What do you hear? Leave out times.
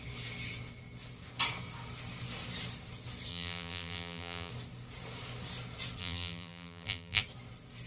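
Rustling of shiny nylon track clothing and a plastic diaper as a person moves and sits down on a bed.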